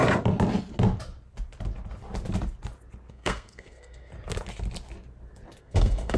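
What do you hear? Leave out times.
Stamping handling sounds: a plastic ink pad case and a clear acrylic stamp block clicking and knocking as the stamp is inked and pressed, with a short rustle and two sharp clicks.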